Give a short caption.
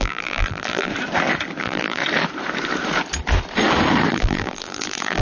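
Climbing hardware, carabiners and slings, clinking and jangling, with irregular crunching steps in snow.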